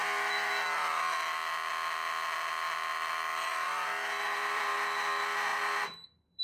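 Amseco BZ-54 motor horn sounding steadily on a 12 V Fire-Lite MS-112 panel's system test, which puts all zones into alarm; it cuts off suddenly a little over five and a half seconds in. Shortly after, the BRK 2800 smoke alarm gives a brief high beep.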